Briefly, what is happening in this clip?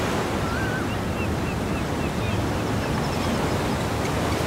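Beach ambience.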